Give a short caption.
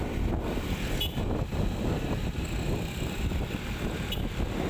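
Wind buffeting the microphone of a moving motorbike, over the steady running of small motorbike engines.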